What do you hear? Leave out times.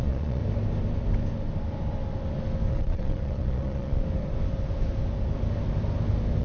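Steady drone of a moving bus heard from inside its cabin: low engine and road rumble, with a faint steady whine above it.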